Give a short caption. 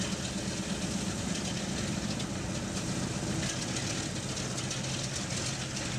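Boeing B-17 bomber's Wright R-1820 Cyclone radial engines idling after start-up, a steady, unbroken rumble.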